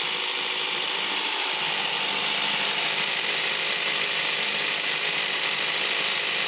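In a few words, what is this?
AC manifold gauge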